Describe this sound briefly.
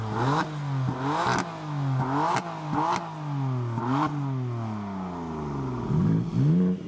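BMW M3's twin-turbo 3.0-litre straight-six being revved over and over, its pitch climbing and dropping in quick blips.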